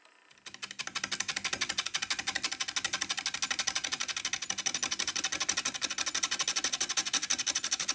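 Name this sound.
power tool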